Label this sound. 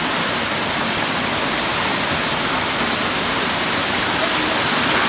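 stream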